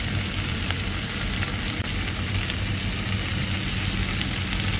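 Steady hiss with a low hum under it, cutting in abruptly just after the start.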